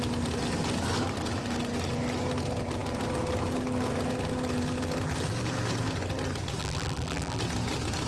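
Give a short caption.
Mega mud truck's engine running hard as it plows through deep swamp mud, its note held at a fairly steady pitch with small rises and dips, over the rush and splash of churned mud and water.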